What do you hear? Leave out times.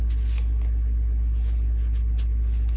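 A steady low hum, with a few light taps and scrapes of watercolor painting tools, such as a brush knocking against a palette or water cup.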